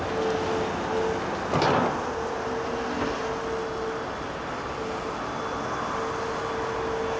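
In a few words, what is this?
construction machinery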